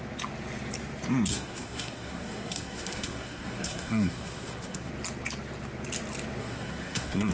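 A man chewing and biting fried chicken close to the microphone, with crisp wet mouth clicks scattered throughout. Three times, about every three seconds, he gives a short low hum that falls in pitch.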